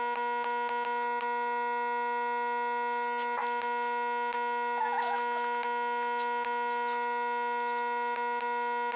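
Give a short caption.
Steady electrical hum of a wire-tip woodburning pen's power unit, one fixed buzzing tone with overtones, while the hot tip burns lines into the wood.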